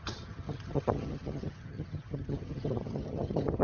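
Wind rumbling on a handheld phone's microphone, with irregular knocks and rustles from the phone being handled and moved.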